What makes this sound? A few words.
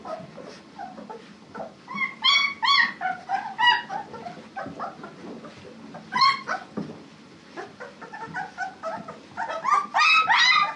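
puppy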